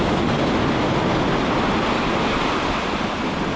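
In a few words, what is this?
sea waves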